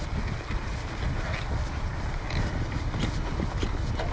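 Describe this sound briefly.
Wind buffeting the action camera's microphone while riding a Cannondale Topstone gravel bike along a dirt trail at about 20 km/h, with tyre rumble and frequent small clicks and rattles from the bike over the uneven ground.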